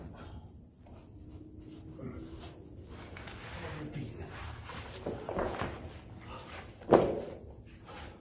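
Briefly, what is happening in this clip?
Irregular clunks and knocks of a boxed lower A-arm being worked and pushed into its mounting points on a Can-Am X3's frame.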